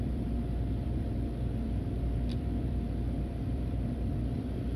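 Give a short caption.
Steady low rumble and hum of workshop machinery running.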